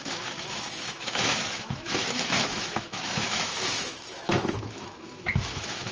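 Clear plastic packaging crinkling and rustling as a plastic electric mandoline is handled and pulled out of it, with a sharp knock about four and a half seconds in as the appliance is set down on the counter and a softer thump shortly after.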